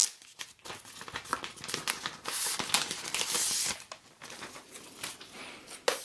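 Thin protective plastic film being peeled off an Apple Magic Trackpad 2 and handled: crinkling and crackling, with a longer peeling rasp around the middle and a sharp crackle about five and a half seconds in.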